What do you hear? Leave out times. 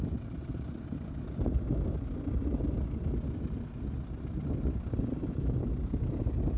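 Iveco Trakker 360 concrete mixer truck's diesel engine idling steadily.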